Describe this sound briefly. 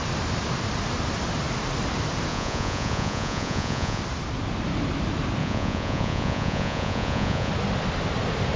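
Steady rushing of a large waterfall and rapids running high, spread evenly from a deep rumble to a hiss.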